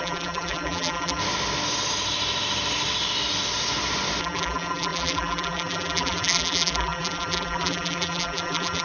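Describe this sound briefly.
Edge belt sander running steadily with a constant hum while a thin wooden strip is sanded on its belt.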